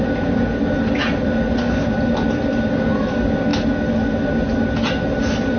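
Hands turning and rubbing seasoned fish fillets on a cutting board: faint, scattered short handling noises over a steady background hum.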